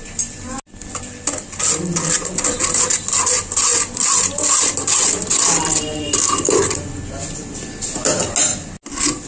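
A spoon scraping and rubbing tomato purée through a stainless steel mesh strainer, a rapid series of short, irregular strokes of metal on wire mesh.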